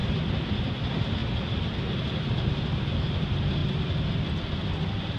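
Schindler escalator running: a steady low rumble of the moving steps and drive, with an even hiss above it.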